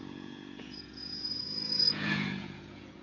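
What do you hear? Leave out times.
Motorcycle engines on a road.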